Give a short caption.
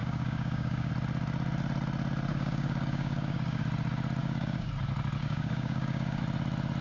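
The engine of a small machine is running while it is driven onto a trailer.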